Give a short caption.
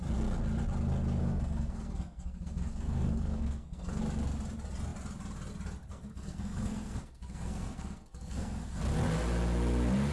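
Nissan Silvia engine starting for the first time after a repair: a few faint clicks.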